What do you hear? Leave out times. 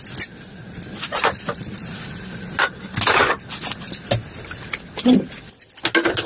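Steel kitchen utensils clinking, knocking and scraping against pans and a stove, in many short irregular strikes.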